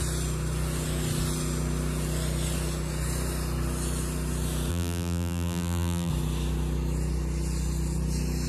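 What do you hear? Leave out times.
Pressure washer running steadily while its J-rod wand sprays pre-treatment chemical onto paver stones: a steady machine hum under a continuous spray hiss that swells and fades as the wand sweeps.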